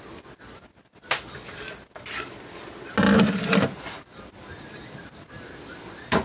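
Kitchen handling sounds on a countertop: light knocks and scrapes of a utensil working soap batter in a silicone loaf mould, and a louder clatter about two and a half seconds in as the utensil and bowl are put aside.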